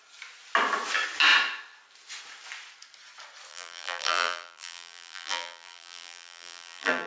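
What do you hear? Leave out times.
1930s wooden chair being pulled apart by hand.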